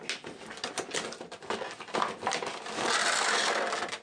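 A cardboard window box being opened and its clear plastic blister tray pulled out, with crinkling plastic and sharp clicks and scrapes. A longer stretch of crackling and scraping comes about three seconds in, as the tray slides free.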